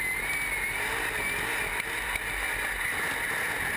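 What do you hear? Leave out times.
Dirt-track race car engine at racing speed, heard loud and close from inside the cockpit.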